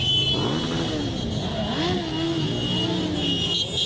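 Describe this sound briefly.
A stream of motorcycles riding past at low speed, engines rumbling steadily.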